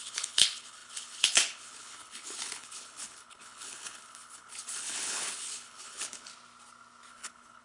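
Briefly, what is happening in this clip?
Protective wrapping sheet rustling, crinkling and tearing as it is peeled off a small bookshelf speaker by hand.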